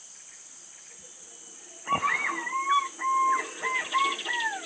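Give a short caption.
Steady high drone of forest insects.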